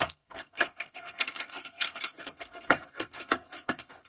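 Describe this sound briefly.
Screwdriver undoing the screws of a dome camera's housing.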